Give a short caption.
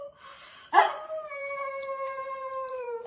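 A pug howling: three long howls, each starting sharply and sliding down in pitch as it trails off.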